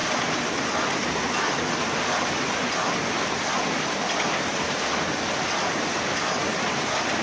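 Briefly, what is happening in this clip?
Bobst SP 102 E die-cutting press running.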